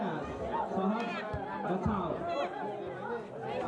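Many overlapping voices of players and spectators calling out and chattering during a volleyball rally.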